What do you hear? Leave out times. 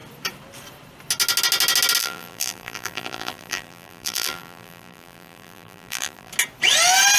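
Knocks and clicks as a workpiece is set in a milling machine vise.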